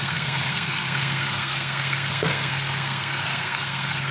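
Cucumber pieces frying gently in oil and spices in an iron kadhai over a low flame, a steady sizzle, with a steady low hum underneath and a single sharp click about two and a half seconds in.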